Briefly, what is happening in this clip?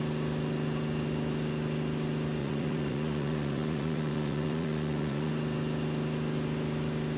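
Tow boat's engine running at a constant speed under load: a steady low drone that does not change.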